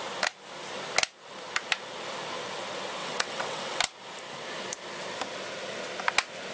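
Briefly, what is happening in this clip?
Plastic rear housing of an Amazon Kindle Fire HD 10 snapping onto the tablet's frame as it is pressed on around the edges: about a dozen sharp clicks at irregular intervals, heard over a steady background hum.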